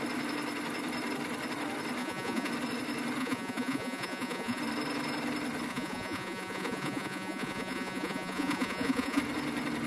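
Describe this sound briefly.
Cylinder boring machine running steadily, its spindle and cutter boring out the cylinder opening of an aluminium motorcycle crankcase.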